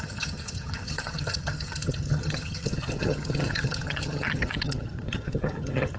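Water sloshing and bubbling around an underwater camera as a freediver duck-dives and kicks down with his fins, with irregular splashes and knocks that grow louder about one and a half seconds in.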